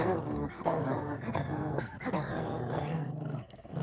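Small dog growling almost continuously while biting and tugging on a plush toy in play.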